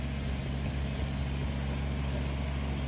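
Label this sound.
tractor engine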